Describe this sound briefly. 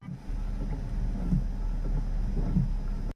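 Rain on a car's roof and windows heard from inside the cabin: a dull, low patter of drops.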